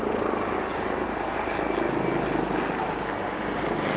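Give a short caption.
Helicopter flying overhead.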